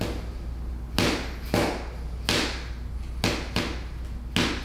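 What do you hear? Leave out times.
A mallet striking a metal instrument held against the shoulder muscles in hammer therapy.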